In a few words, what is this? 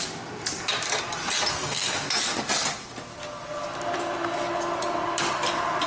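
exhaust clamp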